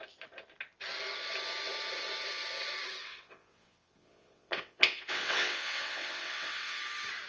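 Small handheld electric screwdriver running twice, about two and a half seconds each time, backing out the 6 mm bolts that hold the rear fender and sissy bar. There are a few light clicks before each run.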